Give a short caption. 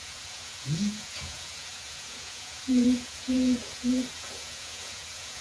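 Food sizzling steadily on a tabletop electric grill.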